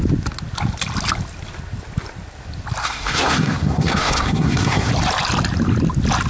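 Hands and wading feet splashing and sloshing in shallow muddy water in irregular bursts, with a brief lull about one and a half seconds in.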